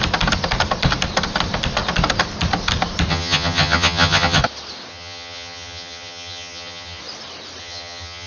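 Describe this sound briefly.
Rapid typing keystrokes, a dense run of clicks over a low hum.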